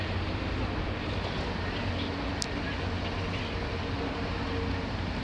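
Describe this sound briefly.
Steady low rumble and hiss of city traffic crossing a road bridge.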